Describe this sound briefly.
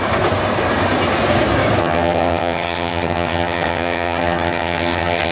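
Express passenger train behind a WAP-7 electric locomotive running past close by at speed, its wheels rolling over the rail joints in a continuous rumble.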